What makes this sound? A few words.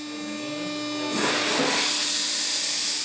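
hydraulic baler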